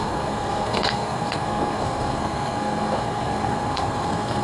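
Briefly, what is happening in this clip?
Jigsaw puzzle pieces clicking and tapping as they are handled and set down: five short, sharp knocks.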